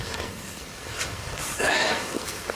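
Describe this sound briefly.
Fingers rubbing and scraping dirt off a freshly dug quartz crystal.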